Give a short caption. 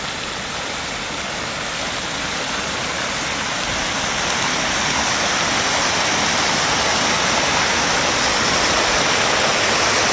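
Rocky mountain creek rushing over small cascades between boulders.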